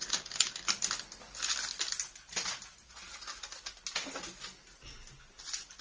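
A spoon stirring cake mix in a stainless steel mixing bowl, with irregular scraping and clicking against the metal bowl.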